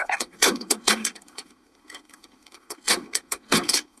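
Hand hammer blows on the top die of a blacksmith's guillotine tool, pressing into a red-hot round steel bar on an anvil to set down a shoulder. The sharp strikes come in two pairs of heavy blows about half a second apart, with lighter taps between them and a short pause in the middle.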